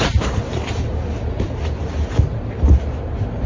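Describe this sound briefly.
Two small dogs play-wrestling on a fabric couch cushion and blanket.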